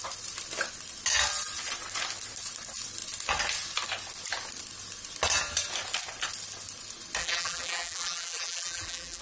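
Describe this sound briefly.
Live mussels in their shells being dropped into a stainless steel pan of boiling water and oil: the shells clatter against each other and the pan over a steady sizzle of the hot liquid.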